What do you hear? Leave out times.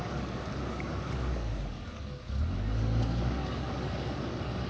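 Komatsu D31P bulldozer's diesel engine running steadily while working.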